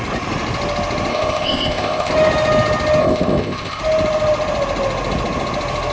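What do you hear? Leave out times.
Side-loading recycling garbage truck with an Iveco cab working at the kerb: its diesel engine runs and revs while a steady whining tone comes and goes.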